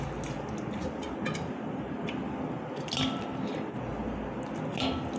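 Pieces of wet raw chicken dropped into a steel bowl, with three short wet plops and drips about a second and a half apart over a faint hiss.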